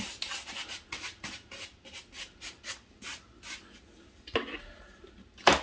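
A paintbrush scrubbing matte medium glue onto a textured scenery base: faint, quick rubbing strokes, about four or five a second. Two louder knocks follow, about four and a half and five and a half seconds in.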